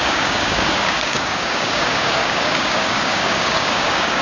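Steady rushing of a fast mountain river's white-water rapids, an even roar without a beat.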